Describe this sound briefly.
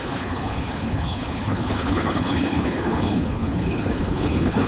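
Double-stack intermodal freight train's container cars rolling past: a steady rumble with the clickety-clack of wheels over rail joints, and short high squeals from the wheels now and then.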